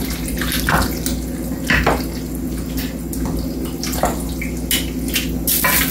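Wooden spoon stirring wet cooked bow-tie pasta in an enamel pot: soft squelching scrapes and a few light clicks, over a faint steady hum.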